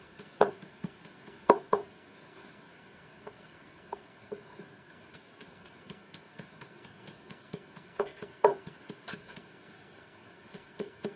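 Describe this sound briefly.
Knife chopping vegetables on a cutting board: sharp knocks in irregular runs of quick strokes, with short pauses between the runs.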